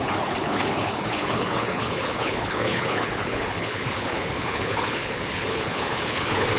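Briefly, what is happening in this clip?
Big Thunder Mountain Railroad mine-train coaster cars running on their track: a steady loud rattle and rumble of wheels on rails, with clacking.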